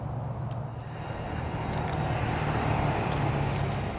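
A road vehicle passing close by: its tyre and engine noise builds from about a second in, peaks near three seconds and then eases off, over a steady low rumble.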